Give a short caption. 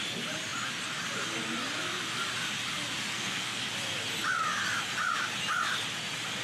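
A large flock of birds in the trees calling all at once, blending into a steady hiss of chatter.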